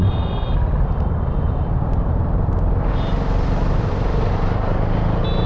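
KTM Duke 390 single-cylinder engine running steadily while riding in traffic, with wind and road noise. A few short high-pitched beeps come through at the start, about halfway and near the end.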